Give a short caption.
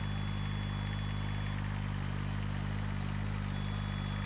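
The engine of a tracked spider lift running steadily while the machine travels on its rubber tracks.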